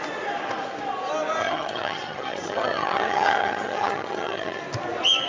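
Many overlapping voices of a gym crowd. About five seconds in there is a thud, then a short blast of a referee's whistle.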